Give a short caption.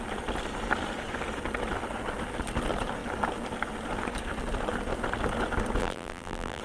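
Mountain bike ridden over a rough trail: tyres rumbling and the bike rattling, with wind on the microphone.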